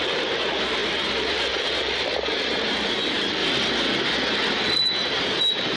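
Motorcycle ride heard on a pillion passenger's phone: a steady rush of wind and road noise over the running engine, with two brief knocks about four and a half and five and a half seconds in.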